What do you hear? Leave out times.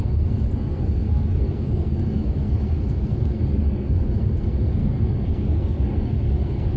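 Steady low rumble of an Airbus A350-900 heard from inside the passenger cabin, with no distinct events.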